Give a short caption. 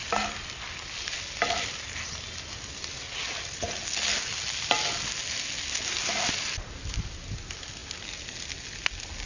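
Scrambled eggs and hashbrowns sizzling in a cast-iron skillet over a campfire, with a wooden spatula scraping and tapping the pan as the food is stirred.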